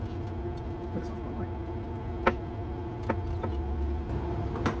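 Knife slicing smoked ribeye on a wooden cutting board, the blade knocking on the board four times, loudest about halfway through, over a steady low hum.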